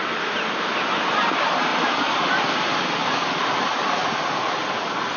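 Steady outdoor background hiss with a few faint, short chirps scattered through it.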